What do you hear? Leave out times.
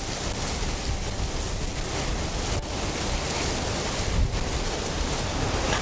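Wind buffeting the microphone and blowing through reeds: a steady rushing noise with a heavy low rumble.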